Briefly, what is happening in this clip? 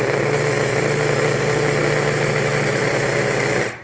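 Electric mini food chopper grinding fresh jute mallow leaves, switched on in three pulses: a short burst.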